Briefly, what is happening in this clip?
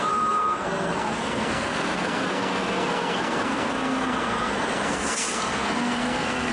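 Cat 972M wheel loader's Cat C13 diesel engine running, its revs rising and falling as it digs and carries sand.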